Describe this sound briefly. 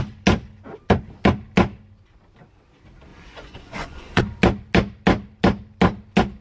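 Small hammer tapping along the edge of a thin stainless steel sheet on a wooden cabinet, knocking the panel down at the joint. About a dozen spaced blows, a short pause.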